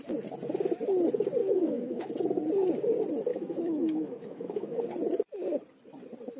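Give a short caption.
Several domestic pigeons cooing, their low, throaty coos overlapping almost without pause.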